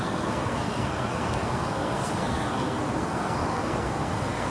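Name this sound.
car, birds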